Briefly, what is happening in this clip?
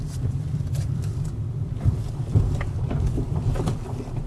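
Car cabin sound of a car moving slowly: a steady low engine and road rumble with scattered clicks and knocks as it rolls over rough ground.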